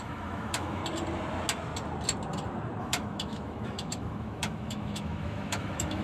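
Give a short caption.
Irregular sharp metallic clicks and taps of hand tools working on the clutch cylinder fittings under a Mitsubishi Canter, over a low hum of road traffic that swells late on.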